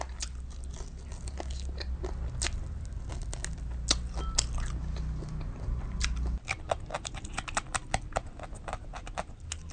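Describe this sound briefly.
Close-miked chewing of a mouthful of rice eaten by hand, with many small wet mouth clicks.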